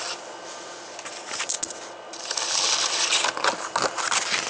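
Padded mailer and the paper inside it rustling and crinkling as they are handled, with a few light clicks. Fairly quiet for the first two seconds, then busier in the second half.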